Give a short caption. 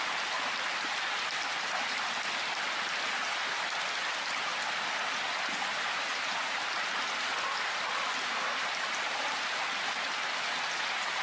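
Steady rain falling in a forest: a continuous, even hiss with a few individual drops ticking out of it now and then.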